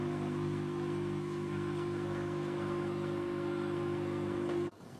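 Espresso machine pump humming steadily while a shot brews into two cups, cutting off abruptly about four and a half seconds in.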